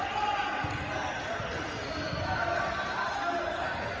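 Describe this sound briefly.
Indoor basketball game in a large, echoing gym: players and spectators talking and calling out over a basketball being dribbled on the hardwood court.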